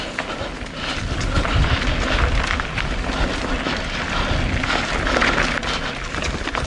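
Mountain bike riding a dirt trail: wind rumbling on the microphone over tyre noise and the rattle of the bike, with scattered clicks and knocks over bumps.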